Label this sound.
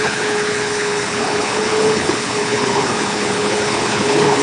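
vacuum cleaner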